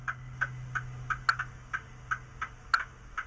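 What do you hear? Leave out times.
Sound-decoder recording of a Class 60 diesel locomotive idling, played through a model's bass reflex speaker.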